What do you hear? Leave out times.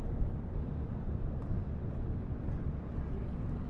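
Steady low rumble of vehicle engines and street traffic, with a faint constant hum running under it.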